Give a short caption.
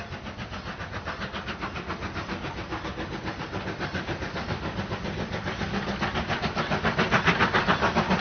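Steam locomotive working hard with a fast, even exhaust beat as it hauls its coaches, growing steadily louder as it draws nearer.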